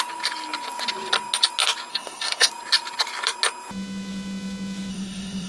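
Light metallic clicks and clinks of small steel lathe-chuck parts being handled and fitted against a steel ring: a dozen or so sharp, irregular ticks that stop about three and a half seconds in, leaving a faint hum.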